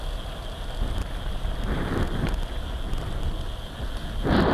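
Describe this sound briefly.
Wind buffeting the microphone over the low rumble of a recumbent trike rolling along a paved bike path.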